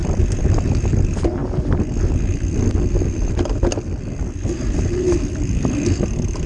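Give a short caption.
Mountain bike ridden fast down a dirt forest trail: steady wind buffeting on the camera microphone and tyre rumble, broken by frequent short rattles and knocks as the bike goes over bumps.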